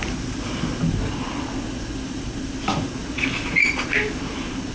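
A few small plastic clicks and a brief high squeak, about two and a half to three and a half seconds in, as a miniature lip balm is handled and opened, over quiet room tone.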